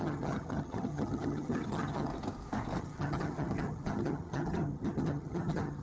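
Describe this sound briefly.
Amusement park ride cars clattering and rattling along a track.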